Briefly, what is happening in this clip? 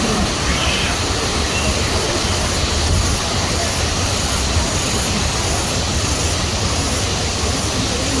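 Steady rush of flowing river water, with faint voices in the distance.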